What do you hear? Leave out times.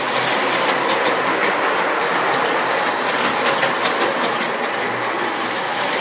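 A 40-year-old LGB garden-scale model train running around an oval of track: a steady running noise with fine rapid clicking from its wheels on the rails.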